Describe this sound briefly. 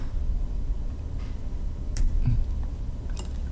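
A few small, sharp clicks and taps spread out, from handling and opening a new tube of paint and its cap, over a low steady hum.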